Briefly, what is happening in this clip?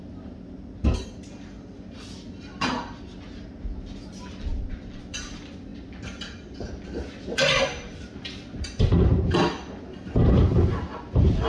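Household objects being handled and set down.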